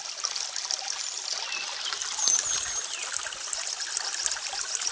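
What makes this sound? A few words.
stream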